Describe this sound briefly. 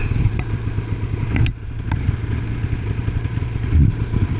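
Snowmobile engine running steadily at low speed, with a few sharp knocks scattered through.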